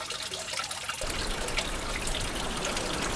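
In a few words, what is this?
running water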